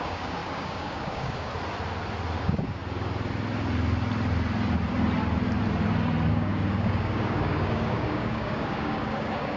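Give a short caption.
Wind buffeting the microphone.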